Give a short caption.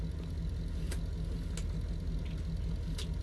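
Engine idling with a steady low hum inside a truck cab, under close-up chewing of a sausage hot dog.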